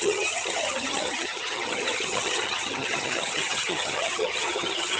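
Steady rush of running water, with faint distant voices.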